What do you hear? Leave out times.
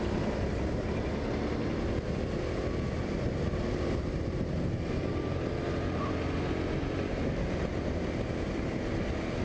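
Go-kart's small engine running hard on track, its pitch rising and falling with the throttle, under a loud steady rush of wind and road noise on the onboard microphone; other karts run close by.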